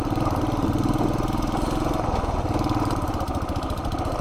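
Motorcycle engine running steadily at low speed while the bike is ridden along a gravel dirt track.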